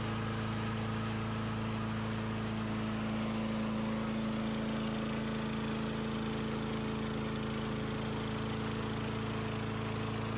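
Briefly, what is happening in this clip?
Craftsman rear self-propelled lawn mower's 6.5 HP Tecumseh single-cylinder four-stroke engine running steadily at a constant speed after a carburetor cleaning, with no hesitation.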